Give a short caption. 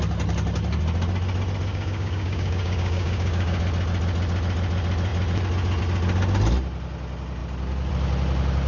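Cable log skidder's diesel engine running steadily under way.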